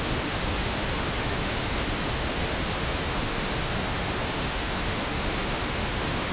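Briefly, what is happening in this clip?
Recorded pink noise played back, captured through Midas Pro and Behringer XR18 'Midas Designed' mic preamps.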